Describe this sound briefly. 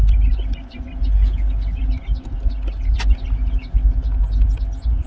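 Small birds chirping in quick, repeated calls over a low, uneven rumble of wind on the microphone.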